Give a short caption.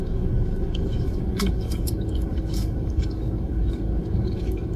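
A person biting into and chewing a double-patty cheeseburger, with scattered short mouth clicks, over a steady low rumble.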